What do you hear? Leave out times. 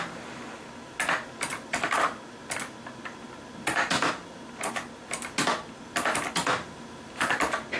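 Typing on a computer keyboard: irregular runs of key clicks with short pauses between them.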